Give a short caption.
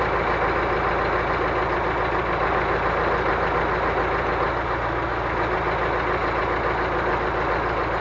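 Scania crane truck's diesel engine running steadily, driving the hydraulics of its truck-mounted loader crane while it lifts a pallet of stone.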